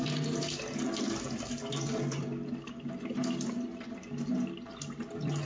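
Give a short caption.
Kitchen tap water pouring into a small plastic ice pack, filling it, with a steady low tone under the splashing.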